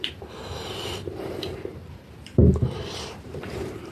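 Curry poured from a ceramic bowl over rice, with soft handling and rubbing sounds and a single loud thump about two and a half seconds in, then fingers mixing the rice and curry on the plate.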